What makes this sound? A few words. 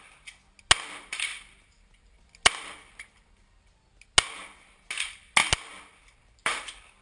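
pistol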